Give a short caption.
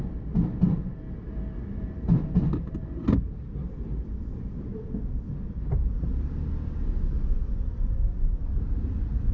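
Tobu Tojo Line commuter train passing slowly over a level crossing.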